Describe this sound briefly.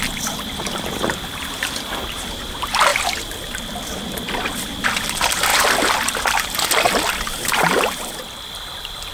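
Shallow stream water trickling and splashing around a wading angler's legs, with irregular louder splashes.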